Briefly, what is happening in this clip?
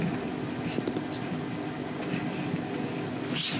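Table knife spreading butter on bread against a plastic cutting board.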